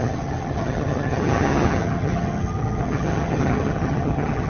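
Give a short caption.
Steady low rumble and hum inside a cable car gondola as it travels along the haul rope.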